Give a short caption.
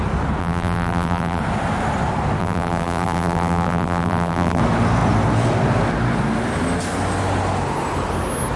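Street traffic: cars driving past with their engines running and tyre noise, at a steady level.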